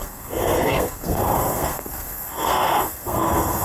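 A person breathing hard, about four loud, rhythmic breaths in and out, each lasting about half a second.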